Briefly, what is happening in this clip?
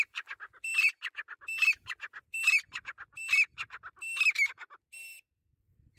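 Grey francolin calling.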